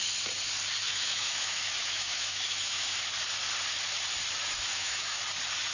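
Matchstick-cut potatoes with onion and green chillies frying in oil in a kadai: a steady sizzle.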